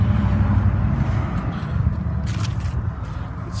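Low, steady vehicle engine rumble that fades away, with brief rustles of the phone being handled twice near the end.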